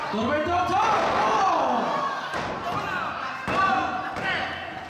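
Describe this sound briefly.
Wrestlers' bodies landing on a wrestling ring's canvas in several sharp thuds, mixed with shouting voices from the crowd and the wrestlers.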